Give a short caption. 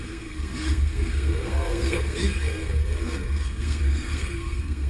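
A group of motorcycles riding together, engines running and revving, heard from a moving bike, with a heavy low rumble of wind on the microphone.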